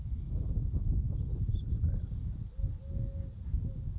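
Wind buffeting the microphone in a continuous loud, low rumble. A short steady tone sounds faintly about three seconds in.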